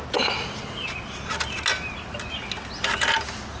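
A few separate short metallic clicks and knocks, about a second and a half apart, as the first engine mounting bolt of a Puch E50 moped engine is worked loose and drawn out by hand.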